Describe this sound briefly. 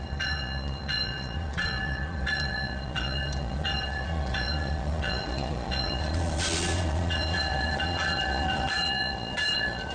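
General Electric GEU-20 diesel-electric locomotive rolling slowly past, its diesel engine rumbling and growing louder as it draws near.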